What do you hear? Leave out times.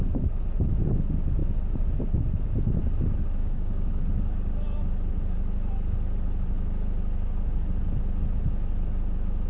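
Jeep Wrangler's engine running steadily at low revs as it drives a sandy track.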